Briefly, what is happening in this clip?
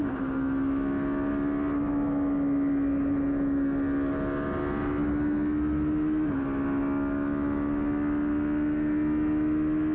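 Judd V8 engine of a Ligier JS P2 LMP2 prototype heard from the cockpit under hard acceleration, its pitch climbing and dropping in steps at the upshifts.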